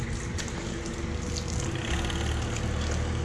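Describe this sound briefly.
A wash mitt sloshing in a bucket of soapy water and being wiped over a truck's panels, with scattered splashes and knocks.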